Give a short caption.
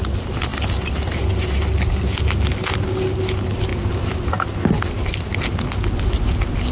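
Blocks of gym chalk crushed and crumbled between fingers: a dry, powdery crunching broken by scattered sharp cracks as chunks snap.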